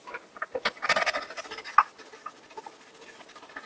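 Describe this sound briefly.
Light metallic clicks, taps and scraping of lathe spindle parts handled and fitted by hand as a knurled nut goes onto the spindle's threaded end.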